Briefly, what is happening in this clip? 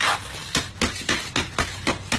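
Concrete hand float scraping back and forth over fresh concrete in heavy rubbing strokes, smoothing and levelling an uneven section of the slab. The strokes come in runs, some quick and evenly spaced, others blending into continuous rubbing, with short pauses between runs.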